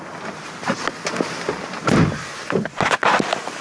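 A few short clicks and knocks, with one louder thump about two seconds in.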